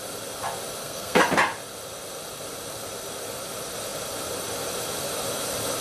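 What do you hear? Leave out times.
Canister gas stove burner hissing steadily under an aluminium mess tin of water, slowly growing louder as the water heats.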